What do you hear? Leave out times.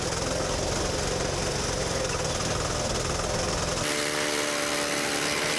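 Go-kart engine running at racing speed, recorded from the driver's helmet, over a steady low rumble.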